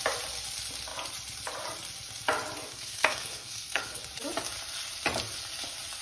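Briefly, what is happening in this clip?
Chopped onion and green chillies sizzling in hot oil in a steel kadhai.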